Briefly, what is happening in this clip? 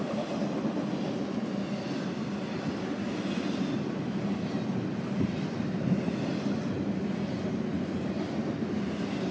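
Intermodal freight train cars, trailers on flatcars and double-stack containers, rolling past close by.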